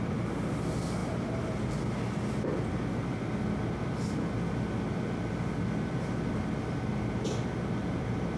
Havana, Cuba - Vedado early morning soundscape
Early morning in the Vedado neighbourhood, with roosters and truck.
La Habana, Cuba, 18 March 2009, 03:30